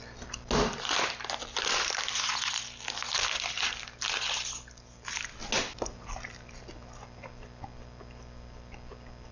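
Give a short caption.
Close-up biting and chewing of a crisp folded pizza crust stacked four layers thick.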